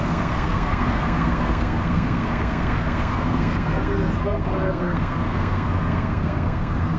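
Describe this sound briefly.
Pickup truck's V8 at full throttle in a roll race, heard from inside the cab: the engine pitch climbs and falls back at each upshift.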